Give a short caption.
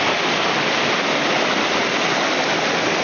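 Shallow rocky river rushing steadily close by, with splashing from a person swimming in it and a few low thumps.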